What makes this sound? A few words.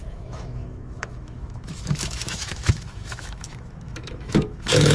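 power drill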